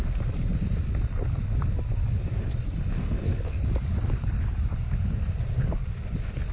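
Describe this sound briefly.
Wind buffeting the microphone of a camera on a mountain bike riding downhill on a dry, rocky dirt trail: a steady low rumble, with scattered clicks and rattles from the bike and tyres over the rough ground.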